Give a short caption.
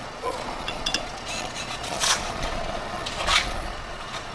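Small containers and a pipette handled on a table: scattered light clicks and taps over a steady low background rumble.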